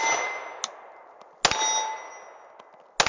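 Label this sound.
pistol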